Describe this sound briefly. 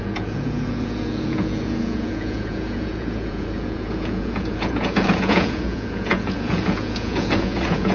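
CAT 311F excavator's diesel engine and hydraulics running under load as the grapple saw on its arm grips, cuts and tears through brush and small trees.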